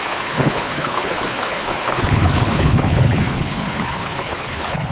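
Steady rain falling, with a low rumble of thunder that swells about two seconds in.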